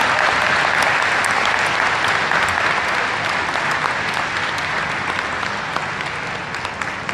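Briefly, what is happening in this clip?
Large seated audience applauding.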